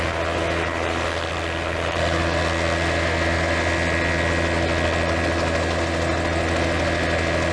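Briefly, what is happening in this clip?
Crop-spraying helicopter running at ground idle, its two-blade rotor turning, while it sits on the nurse truck being refilled.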